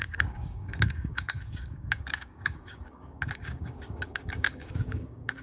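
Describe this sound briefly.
Steel ring spanner loosening the terminal nuts on a Paris Rhône starter's solenoid contactor.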